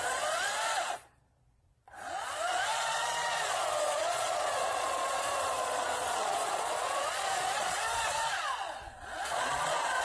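Greenworks 40-volt DigiPro brushless battery chainsaw cutting into a tree trunk, its motor whine sagging in pitch as the chain loads up in the wood and climbing again as it frees. It cuts out for under a second about one and a half seconds in, then runs on with a short dip near the end.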